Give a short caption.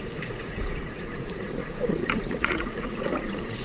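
Scuba diver breathing through a regulator underwater.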